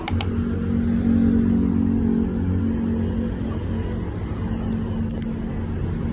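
City road traffic: a steady low engine hum from passing vehicles that swells about a second in. Two sharp clicks come just after the start.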